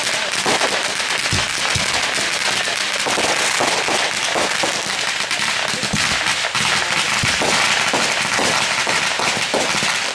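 Fireworks going off: a dense, continuous rapid crackling and popping.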